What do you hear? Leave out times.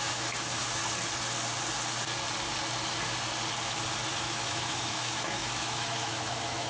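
Chopped onion, tomato and greens sizzling in oil in a frying pan, stirred with a wooden spoon that clicks against the pan now and then.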